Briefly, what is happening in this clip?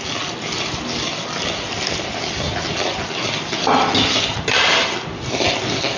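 Metal spoon stirring milk powder and water in a steel vessel, scraping and clinking against its sides.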